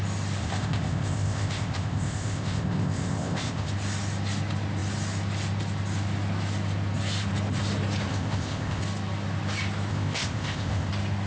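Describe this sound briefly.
Hands working and tightening a ball of sourdough on a floured stone countertop: soft, irregular rubbing and shuffling, over a steady low hum.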